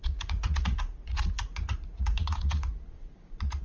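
Typing on a computer keyboard: quick runs of keystrokes with short pauses between them, entering shell commands.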